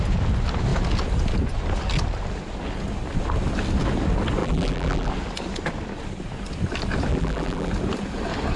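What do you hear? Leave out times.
Mountain bike riding down a dirt trail: wind rushing over the microphone and tyre noise, with frequent short knocks and rattles from the bike over bumps.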